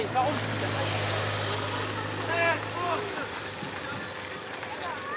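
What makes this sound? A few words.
voices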